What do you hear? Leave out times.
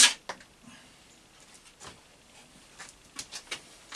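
Knocks and clicks from hands working on a round column mill drill during setup.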